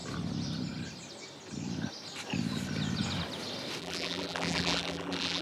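Puma making low rumbling sounds in stretches of about a second, with birds chirping in the background.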